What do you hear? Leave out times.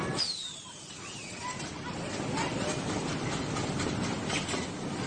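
Carton folder-gluer machine running, a steady mechanical clatter of belts and rollers.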